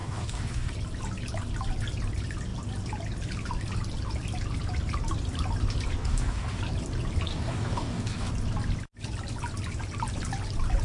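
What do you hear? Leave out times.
Water dripping and trickling steadily over a low hum, scattered with small ticks.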